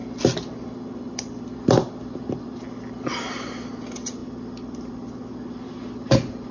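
Potato being hand-peeled with a vegetable peeler: faint scraping with a few sharp clicks, the loudest about one and a half seconds in, over a steady low hum.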